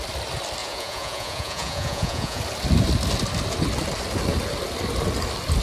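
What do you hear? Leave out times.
Vintage Bassett-Lowke LMS 2P O gauge tinplate electric locomotive and coaches running steadily along 3-rail garden track.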